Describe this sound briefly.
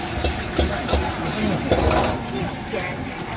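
Egg fried rice sizzling in a wok over a high flame, with a metal ladle and spatula scraping and clanking against the wok as it is stirred and tossed.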